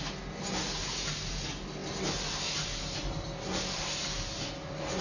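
Automatic DoyPack pouch form-fill-seal packaging machine running: a loud steady hiss over a low hum, the hiss dropping away briefly about every second and a half in a regular machine cycle.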